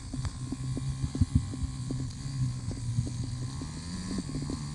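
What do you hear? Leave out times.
KTM Freeride 350's single-cylinder four-stroke engine running under a rider, its pitch rising and falling again and again with the throttle. Frequent short knocks sound over it.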